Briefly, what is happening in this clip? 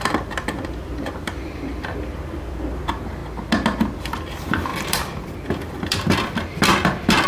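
Irregular clicks, knocks and rattles of a screwdriver and small parts against the black plastic housing of a Medion MD82464 CD radio being taken apart, as screws are turned out and circuit boards lifted loose.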